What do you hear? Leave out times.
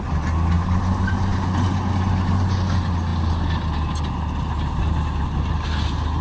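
Heavy diesel engine of an earthmoving machine running.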